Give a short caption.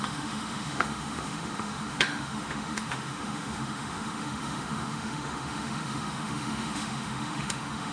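Fruit-jam syrup bubbling and sizzling steadily in a stainless steel pan as it is stirred, with a few sharp clicks of the spatula against the pan.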